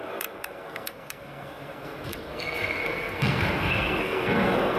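Futsal ball struck and bouncing on a sports hall floor: about five sharp knocks in the first two and a half seconds. Then two short high tones, the first just under three seconds in and the second near four seconds in, over a rising noise of play.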